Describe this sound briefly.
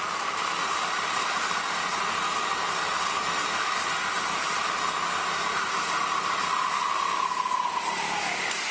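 DeWalt reciprocating saw (sawzall) with a metal-cutting blade, cutting off a steel bolt. A few short bursts come first.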